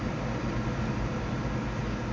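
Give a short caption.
Steady machine hum, like a motor or engine running without change, with a constant high tone on top of a low drone.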